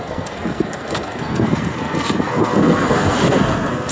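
Wind buffeting a phone's microphone: an irregular rushing rumble that swells through the middle.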